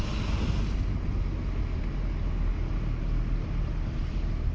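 Road and wind noise of a moving car heard from inside the cabin: a steady low rumble under a hiss that eases about a second in.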